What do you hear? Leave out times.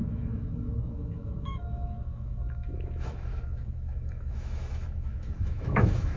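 Otis hydraulic elevator car travelling down: a steady low hum.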